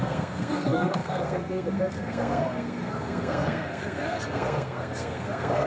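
Indistinct talking over the steady idle of a Ford Super Duty pickup waiting at the line, hooked to the pulling sled.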